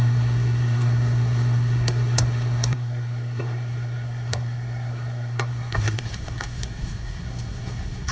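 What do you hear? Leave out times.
A steady low hum with scattered light clicks of a computer mouse being clicked.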